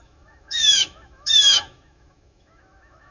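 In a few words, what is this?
blue jay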